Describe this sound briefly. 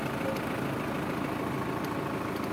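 Tractor engine running at a steady speed, driving a PTO-powered winch that reels in a wire rope; the sound grows gradually fainter.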